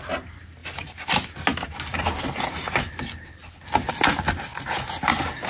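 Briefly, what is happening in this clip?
Hard plastic battery cover being handled and pressed into place over the battery terminals, with several sharp clicks and knocks as it seats.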